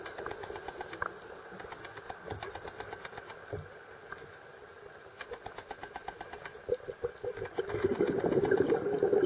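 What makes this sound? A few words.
scuba bubbles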